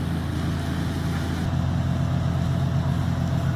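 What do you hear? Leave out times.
Fire-brigade pump engines run at a steady drone, with a hiss of water through the hoses, while flood water is pumped out.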